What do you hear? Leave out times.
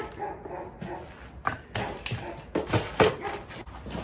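Intermittent knocks and light clatter of painted wooden boards and a tool being handled and laid on bare soil.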